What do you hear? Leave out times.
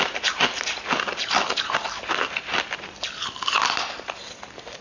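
Close-miked biting and chewing of sugar-coated, starfish-shaped jelly candies: a run of short chewy, crunchy clicks.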